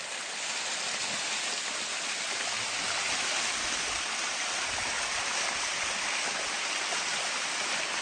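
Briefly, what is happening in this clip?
Small waterfall pouring down a rock face: a steady rush of falling, splashing water, with a few brief dips in level.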